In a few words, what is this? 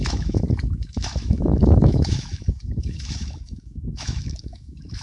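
water splashing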